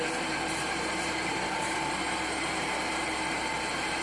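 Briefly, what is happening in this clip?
Commercial fork-type dough mixer running steadily, its motor and drive making a continuous mechanical drone with several steady whining tones.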